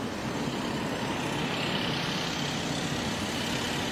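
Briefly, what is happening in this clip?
Cumbre Vieja volcano on La Palma erupting, a continuous low rumble.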